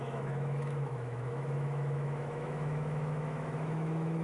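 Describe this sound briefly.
1970 Pontiac GTO Judge's V8 with Flowmaster exhaust, heard from inside the cabin while driving.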